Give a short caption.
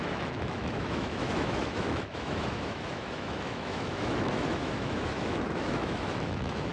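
Heavy wind rushing over the microphone of a scooter riding at speed.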